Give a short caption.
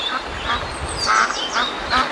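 Ducks quacking in a string of short calls, with small birds chirping higher up and a steady hiss underneath.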